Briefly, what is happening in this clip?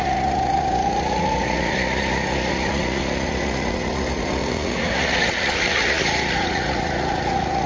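Go-kart engine running hard through a lap, its pitch dropping as it slows for each corner and climbing again on the way out, several times over. Short bursts of tyre squeal come in some of the corners.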